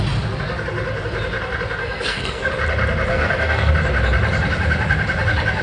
At the street during the Cluj City Festival Cilele 2014. A second recording of sound of the french performance group - scena urbana - point of view.
/276204512560657/?ref=22
international city scapes - field recordings and social ambiences